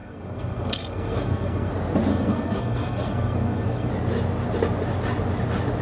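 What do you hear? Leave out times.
Hand tools working the wooden steps of a ship's embarkation ladder.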